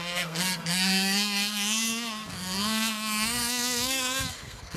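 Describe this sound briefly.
Two-stroke gas engine of a 1/5-scale Redcat RC short-course truck, revving up and down over and over as it is driven hard around a loose dirt track.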